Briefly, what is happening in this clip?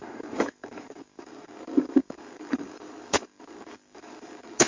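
Game-drive vehicle's engine running with a steady hum, while the transmission breaks up: sharp clicks and crackles and several brief dropouts to silence.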